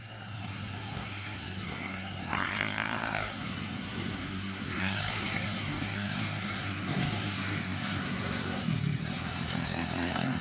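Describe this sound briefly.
Quad (ATV) engines running and revving, their pitch rising and falling as the riders throttle up and ease off across the sand.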